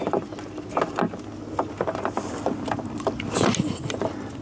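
Small splashes and scrabbling at a muddy pond edge as European pond turtles are set down and make for the water: irregular soft clicks and knocks, with a louder splashy crackle about three and a half seconds in.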